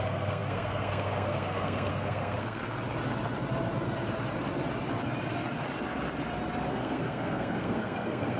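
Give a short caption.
Diesel engines of a wheel loader and a large tractor pulling a forage wagon, working over a maize silage clamp.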